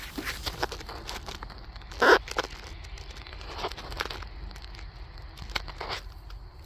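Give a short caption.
Outdoor background with a steady low rumble, broken by a few short scrapes and crunches.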